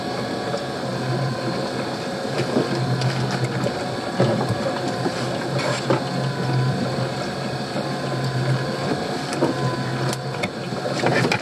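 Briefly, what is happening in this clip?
A boat's motor runs steadily with a wavering whine. Over it come knocks and rattles as a netted pot is handled at the gunwale.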